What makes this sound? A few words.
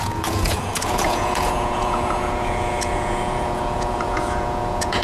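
footsteps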